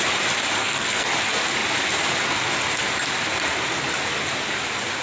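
Rain falling steadily on a street: an even hiss with a few sharp drips landing close by.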